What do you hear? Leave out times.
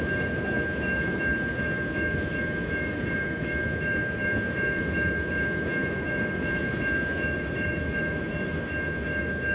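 Freight train of tank cars rolling past: a steady rumble of steel wheels on rail, with a steady high-pitched ringing tone over it.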